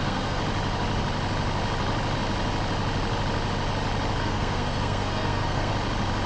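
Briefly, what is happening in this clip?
Light aircraft's engine and propeller droning steadily inside the cockpit on the approach to land.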